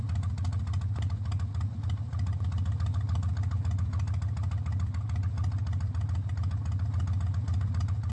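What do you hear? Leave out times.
Harley-Davidson Dyna Super Glide's air-cooled V-twin idling steadily: a loud, low-pitched run of rapid, even firing pulses that holds the same speed throughout.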